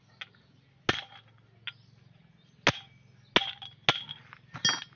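Sharp metallic clinks and knocks, five or six of them, with a brief ringing tail: tools and a pipe extension striking the metal housing as the bolts of a Yanmar harvester's hydrostatic transmission (HST) are worked loose for disassembly.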